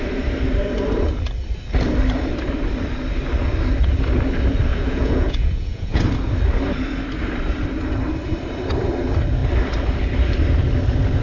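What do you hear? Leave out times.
Wind rushing over the camera microphone and knobby tyres rolling fast over dirt trail on a Trek Slash full-suspension mountain bike descent, with scattered knocks and rattles from the bike; the rush dips briefly a few times.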